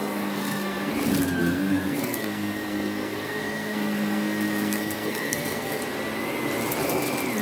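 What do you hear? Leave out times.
Vacuum cleaner running over a rug with a steady high motor whine and low hum. The whine dips briefly now and then as it is pushed.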